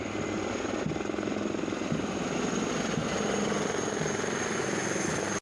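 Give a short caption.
Military helicopters flying overhead with a steady rotor and turbine noise.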